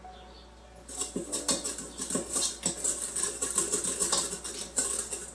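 A utensil stirs and scrapes dry flour mixture around a stainless steel mixing bowl, giving rapid irregular scratchy scrapes and light clinks against the metal. It starts about a second in and stops just before the end.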